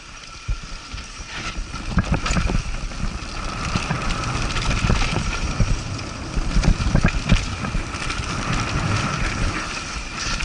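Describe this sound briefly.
A mountain bike running fast down a rough dirt trail: tyres rolling over dirt and dry leaves, with the chain and frame rattling and many sharp knocks as it goes over bumps.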